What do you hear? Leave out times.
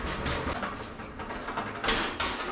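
Electric pallet jack rolling across a truck trailer's wooden floor with a loaded pallet on its forks: a continuous low rumble and rattle with repeated knocks.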